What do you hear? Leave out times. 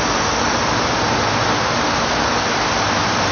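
Crickets calling in a continuous, steady high-pitched trill, over a low wash of background noise.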